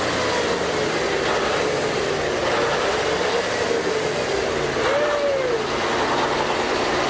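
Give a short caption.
Antique Murphy diesel engine cranking and firing on starting fluid with a rapid rasping beat.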